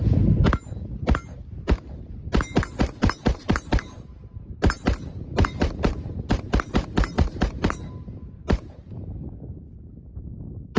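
Smith & Wesson M&P15 Sport II AR-15 in 5.56 NATO, fitted with a Strike Industries muzzle brake, fired semi-automatically. About thirty sharp shots come singly and in quick strings of about five a second, with a pause of about two seconds two-thirds of the way through.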